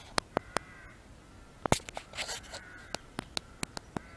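Crows cawing several times, short harsh calls, the loudest about one and a half seconds in, mixed with a scatter of sharp clicks.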